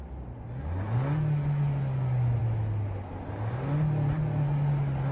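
2022 Honda Civic hatchback engine through its stock muffler, revved in two blips: the pitch rises about a second in, holds, drops back, then rises again about four seconds in and holds.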